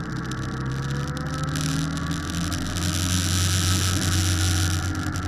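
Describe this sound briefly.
Motorcycle engine running through a series of bends, its note falling and rising as it slows and pulls away again.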